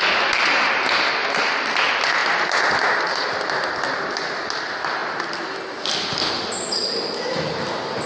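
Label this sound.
table tennis ball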